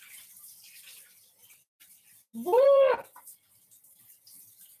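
A tap runs faintly. About halfway through comes a short, loud, high-pitched vocal cry whose pitch rises and then falls.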